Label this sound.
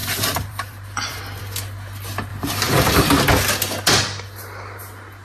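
door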